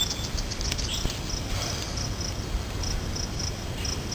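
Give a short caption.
Insects chirping in a steady, evenly pulsed high trill.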